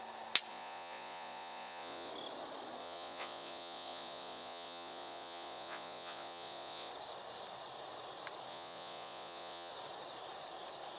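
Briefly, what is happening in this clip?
Night insects chirping steadily, with scattered sharp pops and clicks from a wood fire burning in a fire bowl.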